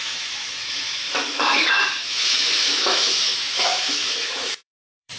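Chicken pieces sizzling in margarine with garlic and chili in a wok, stirred with a spatula that scrapes and knocks against the pan a few times. The sound drops out for half a second near the end.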